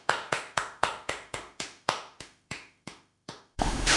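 A run of sharp ticks, about four a second at first, spacing out and fading as they go, like something winding down. A louder sound comes in just before the end.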